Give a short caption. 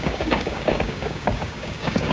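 Hoofbeats of a single horse walking on a rocky dirt trail: irregular clopping over a steady hiss.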